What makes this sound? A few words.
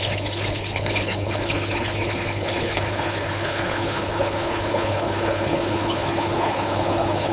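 dishwasher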